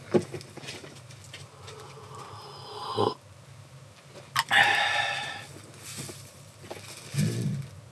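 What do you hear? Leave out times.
Small handling sounds: a metal camping cup clinks as it is set down and a plastic bag rustles.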